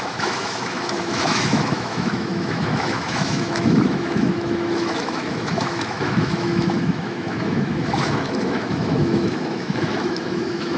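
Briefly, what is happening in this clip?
Water splashing and lapping around an Epic V7 surfski as the paddle dips and the boat is tipped over, with short splashes now and then and wind on the microphone.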